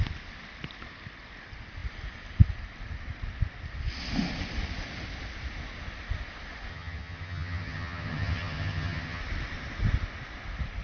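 Small, shallow waves washing in over a flat sandy beach: a faint, steady hiss of water, with a few short low thumps.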